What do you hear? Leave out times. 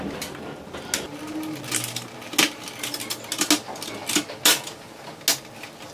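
Irregular sharp plastic clicks and clacks from the parts of an HP LaserJet Pro M278-M283 series printer as they are handled and its toner cartridge tray is worked out of the frame.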